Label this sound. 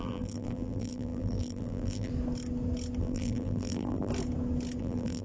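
ratchet wrench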